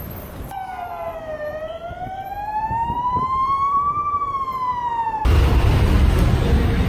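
An emergency-vehicle siren wailing in one slow sweep: the pitch dips, rises for about two and a half seconds, then starts to fall. It cuts off suddenly about five and a half seconds in, and a louder low rumble takes its place.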